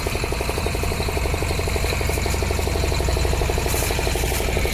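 Fishing boat's engine running steadily at low speed, a low hum with a rapid, even pulsing of about ten beats a second.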